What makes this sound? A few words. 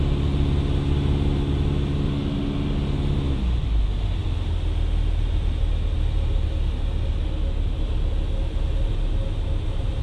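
light aircraft engine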